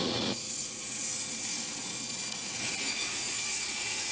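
Table saw ripping a sheet of thin plywood for drawer bottoms: a steady cutting hiss with a thin high whine, the sound changing as the blade bites in about half a second in.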